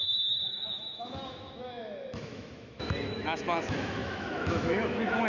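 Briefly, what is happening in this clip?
Basketball game on a hardwood gym floor: the ball bouncing, sneakers squeaking, and players' voices calling out, echoing in the large hall.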